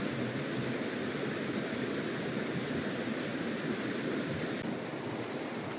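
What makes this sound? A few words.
river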